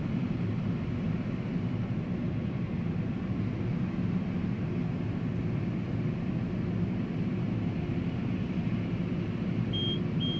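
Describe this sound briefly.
Steady low rumble heard from inside an idling minivan's cabin, with the car wash's dryer blowers running on the car ahead.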